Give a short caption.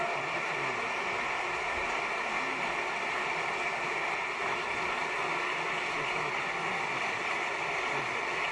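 Steady audience applause for the dancers' curtain-call bows.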